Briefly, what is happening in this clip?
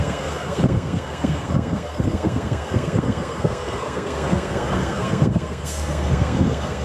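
Cab noise of a goods truck at highway speed.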